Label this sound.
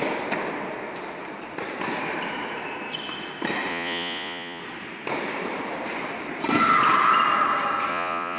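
tennis ball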